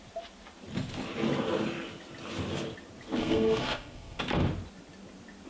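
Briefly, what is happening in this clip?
A pleated folding door is slid across with a sliding, rustling noise.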